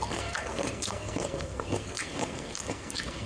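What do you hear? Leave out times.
Close-up eating of mie goreng (Javanese fried noodles): wet chewing and mouth clicks as noodles are sucked in and chewed.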